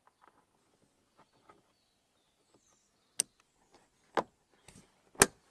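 Plastic licence plate lamp housing being pushed into its recess in the tailgate: light rubbing and handling noises, then three sharp clicks about a second apart, the last the loudest, as its retaining clips snap into place.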